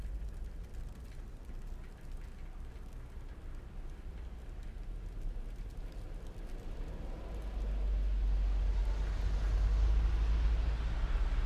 while windows are open, Maribor, Slovenia - snowflakes on paper
snowflakes, paper, cars sliding on nearby street, snowplough, passers by, steps ...